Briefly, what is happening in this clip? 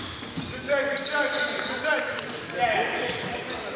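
Live sound of a pickup-style basketball game on a gym's hardwood floor: the ball bouncing on the floor, sneakers squeaking in short high squeals, and players calling out, all echoing in the large hall.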